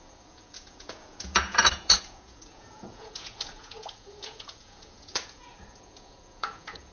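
A metal utensil clattering against a kadai in a quick run of knocks about one and a half seconds in, followed by scattered small clicks and pops as whole spices fry in hot oil.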